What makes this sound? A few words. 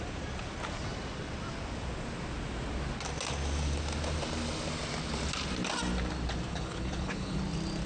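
traffic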